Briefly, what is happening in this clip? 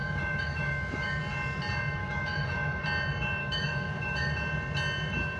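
Two EMD diesel locomotives, a CN GP9RM and a GP38-2, rumbling as they approach and pass.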